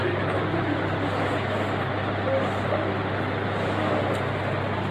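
Steady background din with a constant low hum underneath and indistinct voices mixed in.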